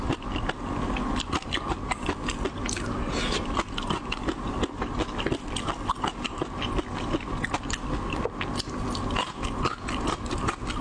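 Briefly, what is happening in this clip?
Close-miked eating of a sauced shrimp: continuous wet chewing, lip-smacking and sucking, with dense quick clicks all through.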